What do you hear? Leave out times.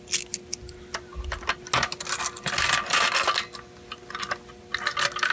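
Keys jangling and plastic clicks and rattles as a Fire-Lite BG-12LX pull station is unlocked with its key and its handle pushed back to reset it after an activation.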